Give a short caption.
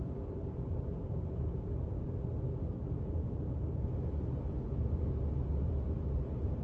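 Steady cabin drone of a Lifan X60 Talent SUV cruising on the highway.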